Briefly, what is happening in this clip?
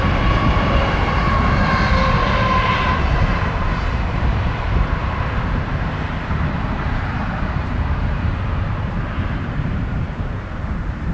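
A four-engine turboprop Airbus A400M military transport passing.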